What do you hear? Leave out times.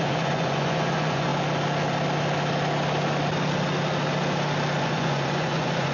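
Light aircraft's piston engine and propeller running at takeoff power, heard inside the cockpit during the takeoff run and climb-out, a loud steady drone.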